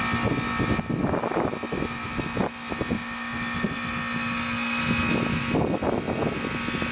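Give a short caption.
Bryant heat pump outdoor unit running in defrost, its Bristol reciprocating compressor giving a loud steady hum with higher steady whining tones. Gusts of wind buffet the microphone throughout.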